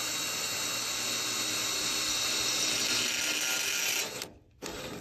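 Cordless drill with a twist bit running steadily as it drills a hole through a semi-truck's sheet-metal visor panel, its whine rising slightly before stopping about four and a half seconds in, with a brief second squeeze of the trigger near the end.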